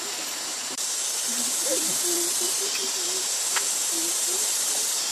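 A spoon and chopsticks working in a metal wok of fish stew as it is served into a bowl, with a single light clink about four seconds in, over a steady hiss.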